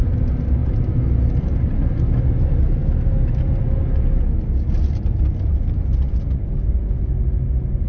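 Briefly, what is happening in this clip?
Volvo B12R bus's rear-mounted 12-litre straight-six diesel engine under way, heard from inside the bus.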